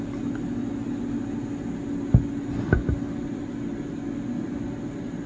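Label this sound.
machine hum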